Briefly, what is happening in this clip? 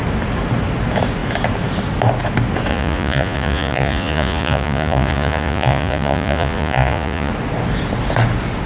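A small kraft cardboard box being handled and opened by hand: a string of sharp taps and clicks from fingers and cardboard.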